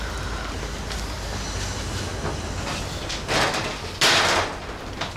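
An interior door being opened: a short rushing scrape about four and a half seconds in, after a softer stir just before it.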